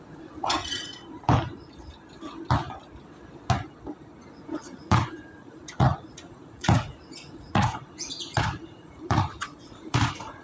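Basketball being dribbled on a hard court: a steady run of sharp bounces, a little more than one a second.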